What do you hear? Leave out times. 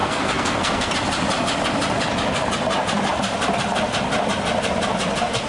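A train running past, its wheels clicking in a quick steady rhythm over the rail joints.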